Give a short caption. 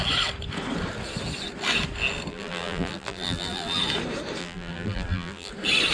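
Spinning reel being cranked to bring in a heavy fish, under uneven wind and water noise against the inflatable boat.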